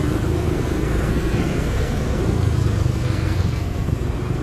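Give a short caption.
Motorcycle engine running on the move through city traffic.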